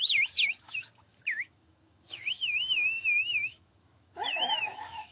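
Water-filled bird whistle blown in warbling trills, a high wavering chirp just like a sparrow. It comes in three bursts with short breaks between, plus a brief falling chirp about one and a half seconds in.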